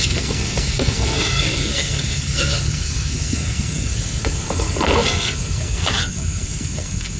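Metal spoon clinking and scraping against a steel pot and wire strainer while boiled glutinous rice balls are scooped out of hot water: a handful of sharp clicks with a longer scrape and splash about five seconds in. Underneath is a steady low rumble and a thin high whine of insects.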